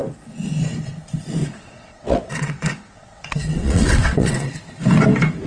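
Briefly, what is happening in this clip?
Pine blocks and posts handled on a wooden workbench while they are marked out with a square and pencil: irregular scraping and rubbing of wood on wood.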